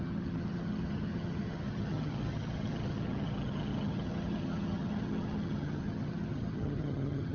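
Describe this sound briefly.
Cub Cadet XT3 lawn tractor engine running steadily at mowing speed while the deck cuts very tall grass, its pitch sagging slightly now and then.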